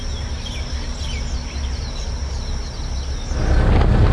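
Outdoor ambience: a steady high insect drone with scattered bird chirps over a low wind rumble. About three and a half seconds in, it gives way to a louder, low rushing rumble.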